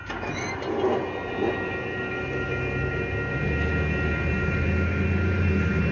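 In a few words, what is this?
crossing bell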